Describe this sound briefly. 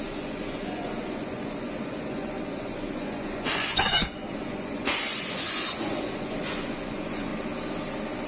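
Ultrasonic plastic welding machine cycling while joining sections of an air-conditioner's plastic blower wheel, over a steady machine hum.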